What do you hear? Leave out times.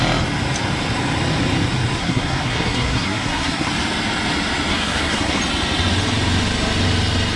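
Street traffic: vehicle engines running close by.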